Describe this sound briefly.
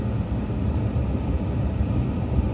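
York gas rooftop unit running in heat mode, its burners lit and new draft inducer running, a steady low rumble.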